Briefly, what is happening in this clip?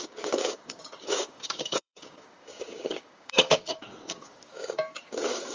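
Close-up eating sounds: creamy, sauce-coated instant noodles slurped and chewed in repeated bursts, with wooden chopsticks scraping and knocking against a metal bowl.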